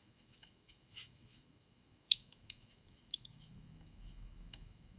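Small sharp clicks and scratchy ticks of a metal pick and plastic parts as the power button board is pressed and seated into an HP 15-cp laptop's frame. The sharpest click comes about two seconds in, with a few more over the next two seconds.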